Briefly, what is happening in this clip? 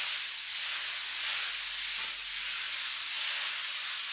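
Wet sponge scrubbed over a blackboard in quick repeated strokes, wiping chalk away.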